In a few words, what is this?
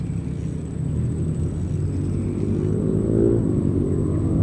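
engine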